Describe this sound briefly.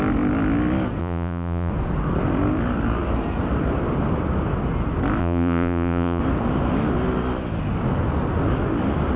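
KTM 250 motocross bike's engine under hard riding, the revs rising and falling with the throttle and dropping off briefly a few times as the rider shuts off and shifts.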